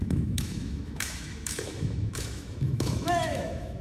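Competition naginata in a bout: a rapid series of sharp clacks from the weapons striking each other and the armour, with thumps of feet on a wooden floor, and a long shout (kiai) about three seconds in.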